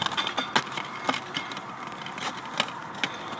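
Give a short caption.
Bubble wrap and plastic packaging crinkling and rustling in irregular bursts as items are pulled out of a packed shipping box.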